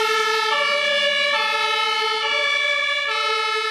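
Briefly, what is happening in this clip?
A Mercedes-Benz Sprinter fire-service command van drives off with a rush of engine and wind noise.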